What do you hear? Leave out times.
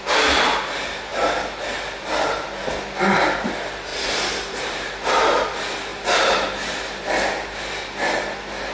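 A man breathing hard, out of breath from a high-intensity circuit of deadlifts, burpees and chin-ups.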